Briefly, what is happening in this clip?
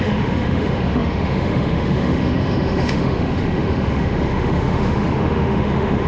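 Cab-interior sound of a 2011 NABI 40-ft transit bus: its Cummins ISL9 inline-six diesel running steadily with the whistle of its ZF Ecolife six-speed automatic transmission, and a few short hisses of air.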